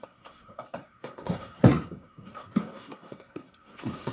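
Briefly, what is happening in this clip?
Cardboard model-kit box being handled and its outer lid slid off: scattered knocks, taps and rustles of cardboard.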